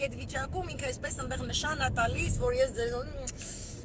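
A woman talking inside a car, over the low, steady rumble of the car being driven.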